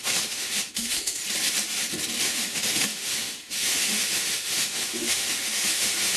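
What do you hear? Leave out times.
Thin clear plastic bag rustling and crinkling as it is handled and pulled off a welder.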